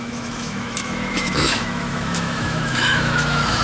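Motor vehicle noise heard from inside a car: a steady low hum that swells slowly, with a faint whine falling in pitch.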